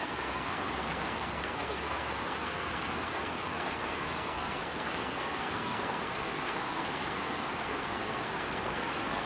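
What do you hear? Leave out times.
Steady rushing of brown floodwater pouring over a road and bridge, an even noise throughout.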